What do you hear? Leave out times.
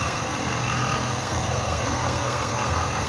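Cordless battery saw cutting through steel nails with its blade, its motor running loud and steady.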